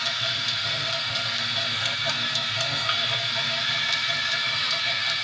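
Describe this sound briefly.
3D printer running.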